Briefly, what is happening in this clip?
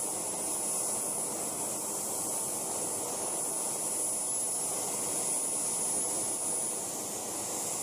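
JetCat PHT2 model helicopter turbine running steadily with a high, constant whine, together with the rotor noise of the scale Alouette II helicopter hovering low.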